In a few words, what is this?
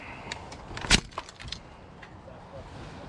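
shotgun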